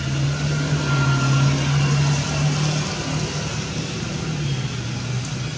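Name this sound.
engine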